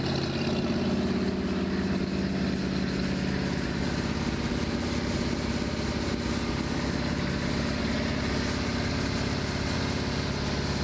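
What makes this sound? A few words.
boat engine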